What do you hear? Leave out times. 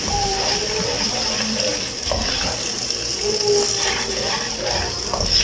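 Slotted plastic spatula stirring sugar into hot milk in a non-stick frying pan, with soft scrapes against the pan over a faint, steady sizzle.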